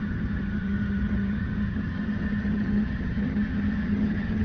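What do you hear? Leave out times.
In-car sound of a Citroën Saxo race car's four-cylinder engine held at high revs, around 6,500 rpm, under full throttle.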